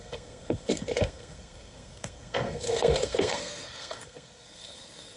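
Light knocks, taps and rubbing as a wooden round is gripped and shifted on the work table, in two bursts: a short one about half a second in and a longer, louder one around two and a half to three and a half seconds in.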